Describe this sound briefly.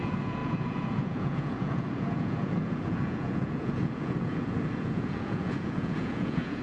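Vintage subway train pulling into an underground station, its wheels rumbling and clattering on the rails.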